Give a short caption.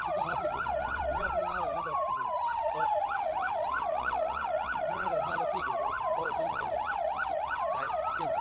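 Emergency-vehicle sirens sounding together: one a fast warbling yelp.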